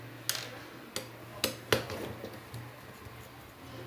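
Sharp clicks and clinks of hard plastic and small metal parts as a heated hair brush's housing and the screws holding its heating element are worked with a screwdriver. There are about five clicks in the first two seconds, the loudest near two seconds in, over a low steady hum.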